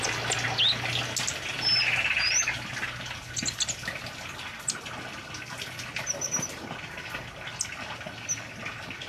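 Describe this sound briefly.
Caged kemade (a flowerpecker) calling busily: a rapid, irregular scatter of short, sharp, high chirps and ticks.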